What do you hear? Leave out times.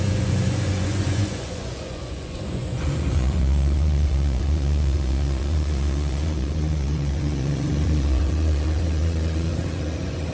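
Leyland truck's 411 diesel engine pulling along the road, heard from inside the cab.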